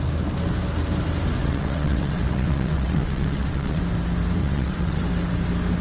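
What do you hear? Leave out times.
Car driving on wet asphalt, heard from inside the cabin: a steady hiss of tyres on the wet road with a low engine hum.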